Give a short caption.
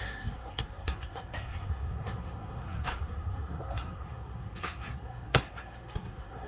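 Small plastic toy parts being handled: scattered light clicks and taps as the pieces are fitted together.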